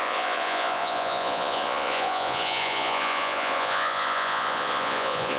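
Handball bouncing on the hard floor of a sports hall with a few sharp knocks, the clearest about half a second in, under shouts from players and onlookers.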